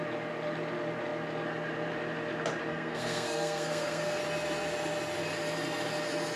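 Monarch engine lathe running with a steady gear whine as it turns a chrome-plated steel bar. About two and a half seconds in there is a click, after which a high hiss joins the whine as the tool takes a light cut through the chrome plating.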